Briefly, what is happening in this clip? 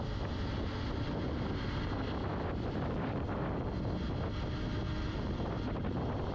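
Heavy wind buffeting the microphone of a motorcycle riding at road speed. The Honda XR150L's single-cylinder four-stroke engine runs steadily beneath it.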